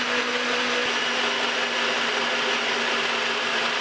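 Nutribullet blender motor running steadily at full speed with a steady hum, spinning a green smoothie of fruit, ice and water that is already blended smooth.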